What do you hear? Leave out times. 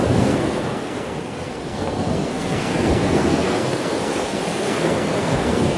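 Heavy surf breaking and washing against a boulder seawall, with wind noise.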